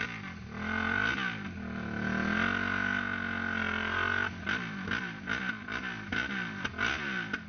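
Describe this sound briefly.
Sport quad's single-cylinder four-stroke engine revving up and down again and again under throttle, with short sharp clatter through it.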